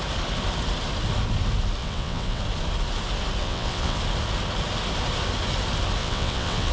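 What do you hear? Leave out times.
Inside the cab of a Volkswagen Caddy with a 2.0 TDI four-cylinder diesel, driving in heavy rain. The engine hums low under a steady hiss of tyres on the wet road and rain on the body, and the engine note shifts a couple of times.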